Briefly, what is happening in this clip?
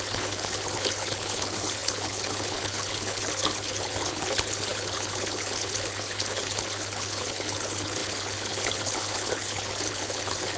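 Tiered stone-effect cascade water feature, water trickling steadily over its ledges in several thin falls and splashing into the pools below.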